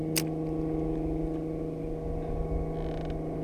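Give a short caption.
Electric Minn Kota PowerDrive bow-mount trolling motor running with a steady hum of several even tones over a low rumble.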